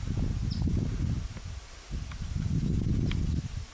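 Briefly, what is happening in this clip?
A swarm of honey bees buzzing around a hummingbird feeder.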